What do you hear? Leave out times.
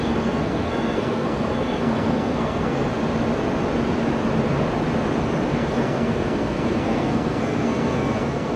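Jet airliner engines running steadily, with a low hum and a faint high whine over the engine noise.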